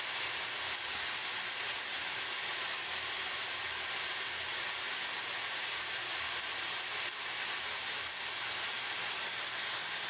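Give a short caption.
500-watt electric drill at about 2000 RPM spinning a cardboard scale-model rear axle through its bevel gears, running steadily.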